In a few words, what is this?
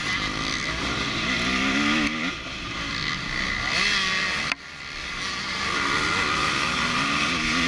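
motorcycle engine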